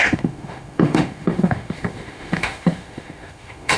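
Plastic toy knife chopping Play-Doh against a plastic bin lid: light, uneven taps and knocks, about seven in four seconds.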